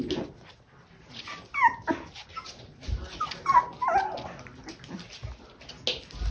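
Young Rottweiler puppies whimpering in short, high, wavering squeaks: a couple about one and a half seconds in and a cluster around three and a half seconds in. Faint scuffs and clicks of the pups moving on a hard floor run between the cries.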